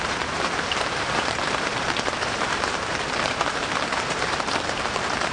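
Steady rain falling on the fabric of a camping shelter and its propped-up door panel overhead, many small drop ticks within an even patter.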